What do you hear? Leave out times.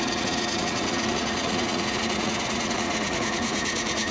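Hyster S150A LPG forklift.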